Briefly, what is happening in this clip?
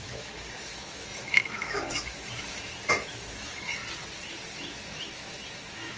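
A metal spoon stirring and scraping chopped onions frying in oil in a kadai, over a faint sizzle, with a few clinks of the spoon against the pan.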